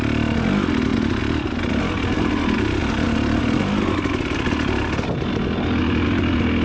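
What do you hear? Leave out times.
Dirt bike engine running under load as it is ridden along a trail, the revs rising and falling with the throttle.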